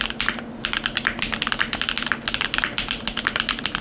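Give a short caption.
Gray Studio Think6.5 v2 mechanical keyboard with lubed and filmed Alpaca linear switches on an FR4 plate and GMK keycaps, typed on continuously in quick, dense keystrokes with a few short pauses. A faint steady hum runs underneath.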